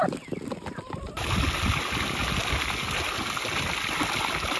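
Water pouring from a garden hose into a plastic basin, a steady splashing that starts abruptly about a second in. Before it, a few short pecks and calls from ducks and chickens at the feed.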